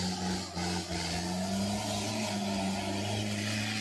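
Off-road buggy's engine revving hard under load as the buggy climbs out of a mud pit. The revs are held high, with the pitch stepping up slightly about a second in and again about halfway through.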